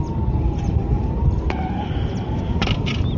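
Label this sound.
siren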